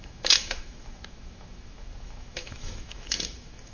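Socket ratchet wrench clicking as a motorcycle stand pivot bolt is tightened: one ratchet stroke about half a second in, two fainter strokes later, and a sharp click near the end.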